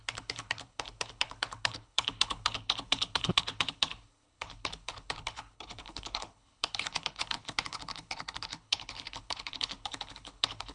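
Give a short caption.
Typing on a Razer Cynosa V2 membrane (rubber-dome) keyboard: a dense clatter of key presses, quieter than a mechanical keyboard but not silent, with a few brief pauses.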